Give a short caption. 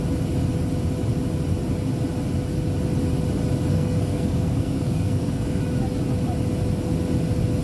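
Steady cabin noise inside a Boeing 737-800 in flight, heard from a window seat over the wing: the low rumble of its CFM56 turbofan engines and airflow, with a steady hum at a middle pitch.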